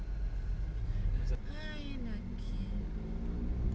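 Steady low rumble of a car and street traffic heard from inside the car's cabin, with a brief voice sound about two seconds in.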